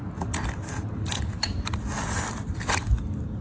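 Light metal clicks and a brief scrape from the brake assembly of a Sherpa 25,000 lb winch gearbox as its pinion gear is turned by hand, with one sharper click a little under one and a half seconds in. The owner thinks the brake is slipping.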